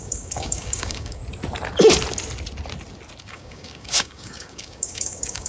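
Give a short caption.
A puppy and a cat scuffling and chasing on loose gravel: light crunching and scraping of paws on the stones.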